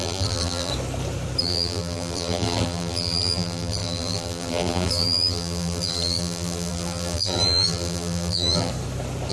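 A swimming horse blowing hard through its nostrils, four short rough snorts a couple of seconds apart, the first the loudest. A small bird chirps over it again and again in short, high, hooked calls.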